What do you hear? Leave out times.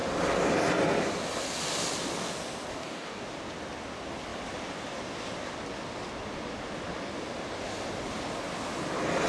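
Ocean surf washing over a lava-rock shoreline.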